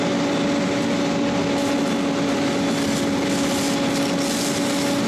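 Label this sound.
fire engine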